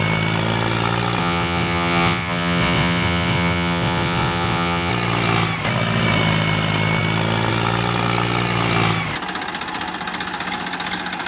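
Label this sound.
tractor engine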